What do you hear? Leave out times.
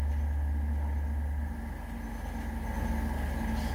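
City bus engine and drivetrain heard from the driver's seat while driving.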